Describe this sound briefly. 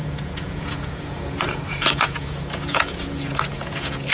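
AA rechargeable batteries being pushed into a trail camera's plastic battery compartment against its spring contacts: a string of sharp plastic clicks and clacks, about a dozen in all.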